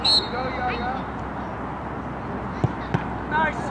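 Referee's whistle: one short, shrill blast with a brief fainter tail, signalling that the free kick may be taken. About three seconds in come two sharp knocks close together, the second louder, as the soccer ball is struck.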